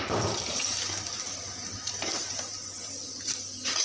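Mooli paratha sizzling in ghee on a hot tawa, a steady hiss, with a few sharp clicks and knocks of the spatula against the pan.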